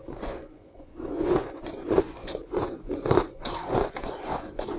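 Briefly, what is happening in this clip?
Ice being bitten and chewed close to the microphone: a dense run of sharp, crisp crunches and cracks, with a couple of brief lulls.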